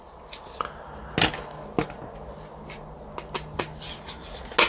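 Scattered light clicks and knocks of hands handling a random orbital sander's backing pad and parts during reassembly, the sharpest click near the end, over a faint steady hum.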